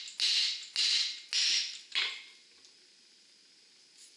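Hammer striking the steel yoke of a Ford F-350 axle-shaft U-joint held loosely in a bench vise: about five ringing blows, roughly one every half second, stopping a little over two seconds in. The blows drive a rusted U-joint bearing cap out of the yoke.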